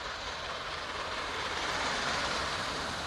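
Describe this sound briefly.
NSWGR AD60 Beyer-Garratt steam locomotive 6029 approaching with its train, the sound growing steadily louder as it nears.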